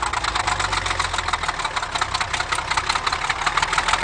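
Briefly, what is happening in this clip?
Crawler bulldozer's engine running with a rapid, steady firing clatter as the machine drives through snow.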